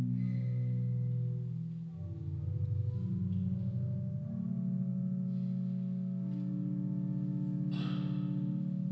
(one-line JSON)
{"title": "vianden, trinitarier church, mass", "date": "2011-08-09 20:40:00", "description": "Inside the church witnessing an evening mass. The sound of the organ and the singing of the community. Finally a short prayer by Dechant Feltes.\nVianden, Trinitarier-Kirche, Messe\nIn der Kirche während einer Abendmesse. Das Geräusch der Orgel und das Singen der Kirchengemeinschaft. Am Schluss ein kurzes Gebet vorgetragen von Dechant Feltes.\nVianden, église de la Sainte-Trinité, messe\nDans l’église pendant la messe du soir. Le bruit de l’orgue et le chant de la communauté paroissiale. Pour finir, une courte prière récitée par Dechant Feltes.\nProject - Klangraum Our - topographic field recordings, sound objects and social ambiences", "latitude": "49.93", "longitude": "6.20", "altitude": "240", "timezone": "Europe/Luxembourg"}